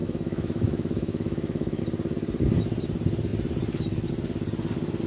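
A small engine idling steadily with an even, fast firing pulse, and a few faint bird chirps over it.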